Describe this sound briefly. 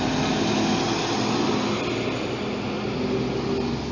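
Diesel multiple unit's engines running as the train pulls along the platform close by, the engine note rising as it accelerates.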